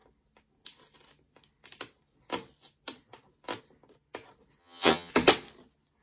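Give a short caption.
Protective plastic film and tape being peeled off the plastic bed of a new sewing machine.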